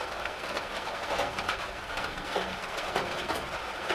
Piatkowo district, Marysienki alotments - garage in the rain
rain drops on a metal roofing
Poznań, Poland, 7 June